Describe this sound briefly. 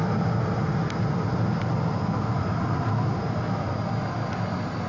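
Jet aircraft noise on an airport ramp: a steady low rumble.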